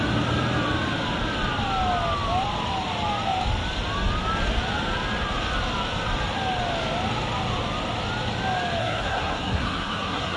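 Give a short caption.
Police car sirens wailing, two or more sweeping up and down at once and overlapping, over steady traffic noise.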